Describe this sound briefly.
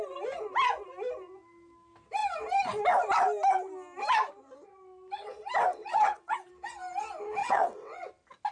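Boston terrier howling along with recorded dog howls: several wavering, up-and-down howls overlap, broken by short sharp yips and barks.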